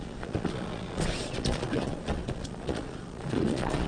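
Wrestling shoes scuffing and stepping on a foam grappling mat as one man shoots in on another, then a heavy thump near the end as both bodies hit the mat in the leg-hook takedown.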